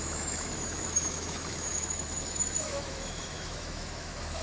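Floodwater rushing steadily over a submerged low bridge and spilling over its edge, a strong current about 3 inches deep.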